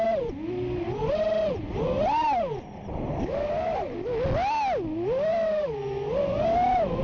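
Small FPV quadcopter's electric motors and propellers heard from the onboard camera, whining in repeated swoops that rise and fall in pitch with the throttle, about six or seven times, then holding a steadier pitch near the end.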